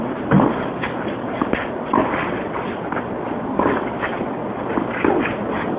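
Tennis rally: a tennis ball hit back and forth with rackets and bouncing on the court, five sharp pocks about one to one and a half seconds apart.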